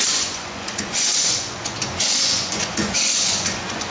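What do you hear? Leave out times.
Pneumatic impact wrench hammering car lug nuts in short bursts, about seven in all, with brief pauses between them as the nuts are run tight to remount the wheel.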